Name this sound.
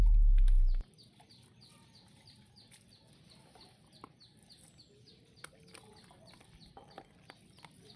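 rooster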